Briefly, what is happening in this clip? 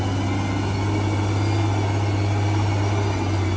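Diesel engine of a LiuGong 4200 motor grader running steadily under load as the machine works over broken soil, a deep even drone.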